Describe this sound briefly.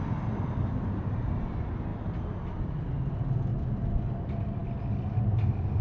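City street traffic: a steady low rumble of passing vehicles.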